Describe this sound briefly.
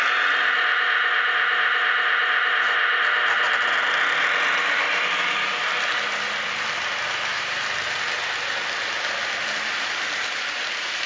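Lionel Chessie EMD SD9 O-gauge model diesel and its freight cars running around a track loop.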